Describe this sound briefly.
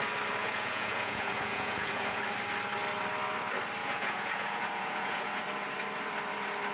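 Small petrol engine running at a steady high speed, driving the rotor of a multi-purpose chopper-shredder, with a steady whirring hum. Short cracks and clatters come through now and then as plant material is fed in and chopped.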